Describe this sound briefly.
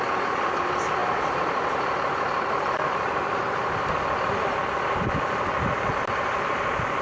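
Rushing floodwater from a burst water main streaming over the street, with a fire engine's pump motor running steadily underneath.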